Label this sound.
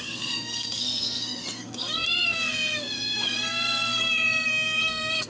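cat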